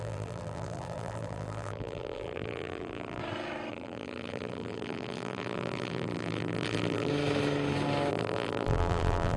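Single-engine propeller plane's engine running on the ground, a steady drone whose pitch drifts slowly up and down. Near the end it changes suddenly to the louder, deeper engine noise heard inside the plane's cabin.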